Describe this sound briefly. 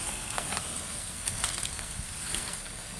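Sand-and-gravel fill pouring out of a tipped dump truck bed as the truck creeps forward spreading it: a steady gritty hiss with scattered clicks of stones over the truck's running engine, fading as the truck pulls away.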